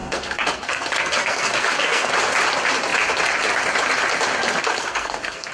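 Audience of schoolchildren applauding, a dense patter of many hands clapping that dies away near the end.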